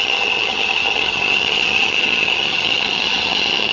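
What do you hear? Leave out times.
JinXinDa 325 RC helicopter spooling up.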